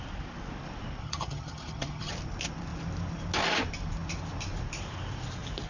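Seasoning shakers and jars being handled over a charcoal barbecue: scattered light clicks and taps, and one brief, loud noisy burst about three and a half seconds in, over a steady low background rumble.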